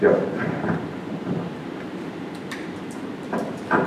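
Handling noise on a clip-on microphone: a loud rustling bump just after the start and another near the end, with faint clicks between.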